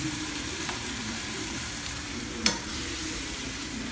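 Onions, peppers and meat sizzling steadily in a nonstick frying pan on a gas stove as a fork stirs them. One sharp clink of the fork against the pan about two-thirds of the way through.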